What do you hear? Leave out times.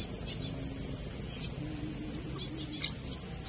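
Steady high-pitched chorus of insects buzzing without a break.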